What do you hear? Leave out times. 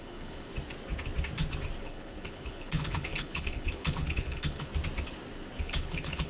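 Rapid, irregular clicking and tapping, with low thumps underneath.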